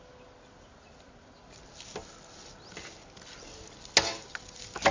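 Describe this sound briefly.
Gloved hands rubbing and slapping a thick wet masala marinade into a large piece of raw mutton in a steel basin.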